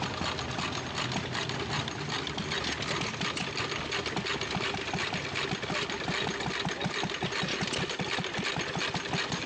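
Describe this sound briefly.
An engine running steadily with a rapid, even beat of exhaust pulses.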